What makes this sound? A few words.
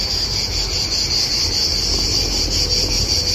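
cicada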